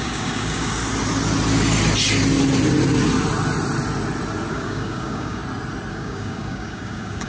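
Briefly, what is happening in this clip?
Traffic passing on a rain-wet road: a steady low rumble, with three vehicles swelling past.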